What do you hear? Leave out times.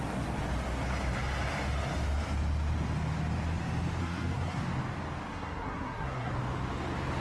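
Road traffic noise, with passing vehicles' engines making a steady low rumble.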